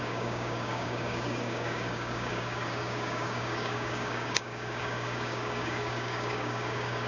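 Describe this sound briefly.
A reef aquarium's pumps and circulating water: a steady low hum with water running and splashing.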